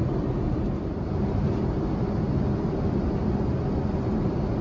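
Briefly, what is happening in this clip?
Steady cabin noise of an Airbus A350-900 airliner in cruise: a constant low rush of airflow and engine noise heard from a window seat.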